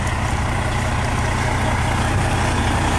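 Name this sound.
fire truck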